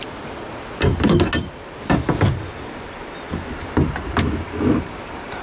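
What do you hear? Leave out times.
Irregular bouts of knocks, thumps and scrapes against a hollow plastic kayak hull as a freshly caught smallmouth bass and the landing net are handled on board, with quiet gaps between.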